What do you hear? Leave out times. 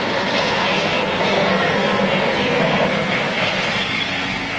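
Street traffic: a car driving past.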